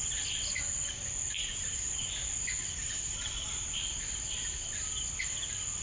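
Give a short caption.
Evening insect chorus: a steady high-pitched drone with short chirps scattered through it.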